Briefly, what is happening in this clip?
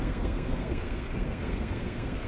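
Electric scooter ride: a steady rumble of wheels on pavement and wind that fades gradually as the scooter slows down.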